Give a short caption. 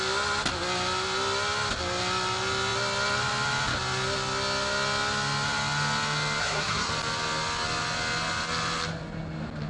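Twin-turbo 2.8 L RB26 straight-six of an R34 GTR time attack car at full throttle, heard from inside the cabin.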